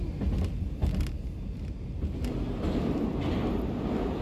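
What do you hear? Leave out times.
Moscow Metro train, a Moskva-2019 set, running between stations, heard from inside a car: a steady, loud rumble of wheels and traction gear.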